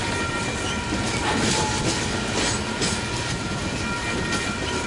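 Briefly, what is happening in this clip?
Loaded or empty coal cars of a long freight train rolling steadily past at close range: a continuous rumble of steel wheels on rail with clickety-clack from the rail joints. A thin, steady, high squeal from the wheels runs over it.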